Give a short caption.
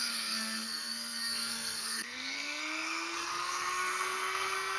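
A few light handling clicks.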